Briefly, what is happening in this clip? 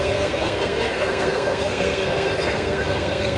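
Double-stack intermodal well cars rolling past close by.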